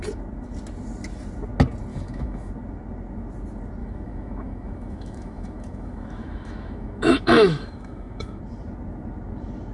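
A woman clearing her throat in two short bursts a little after halfway, over the steady blowing of a car's air conditioning. A single sharp click comes about one and a half seconds in.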